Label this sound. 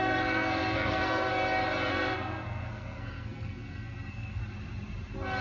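train horn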